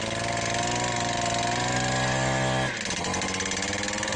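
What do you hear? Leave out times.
Messer JH-70 petrol pile driver, its two-stroke engine revving up and hammering a 40×40 mm steel profile pipe through the small 55 mm driving cap in a fast, steady rattle of blows.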